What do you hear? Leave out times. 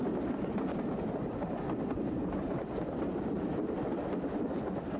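A train running by on the rails.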